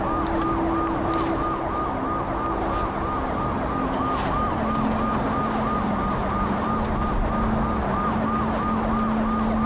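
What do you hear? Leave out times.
Emergency-vehicle siren in a fast warble.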